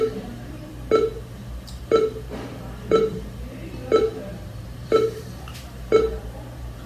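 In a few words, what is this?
computer beep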